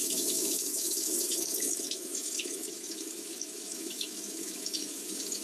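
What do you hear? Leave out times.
Top-loading washing machine filling its drum with water for a cold wash; the water starts suddenly and runs as a steady rush.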